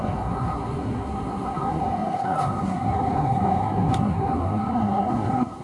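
Class 321 electric multiple unit running along the track: a steady rumble with a steady two-note whine over it, cut off abruptly about five and a half seconds in.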